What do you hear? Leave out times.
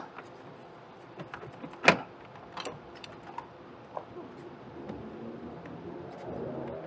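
Plastic tail light housing of a 2015 Infiniti Q50 clicking and knocking irregularly against the body as the tight lamp is wiggled and pried loose, its retaining tabs snapping and rattling.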